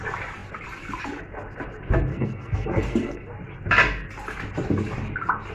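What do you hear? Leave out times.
Water splashing and sloshing as pieces of sheep meat are rinsed by hand in a large stainless steel pot, in irregular bursts.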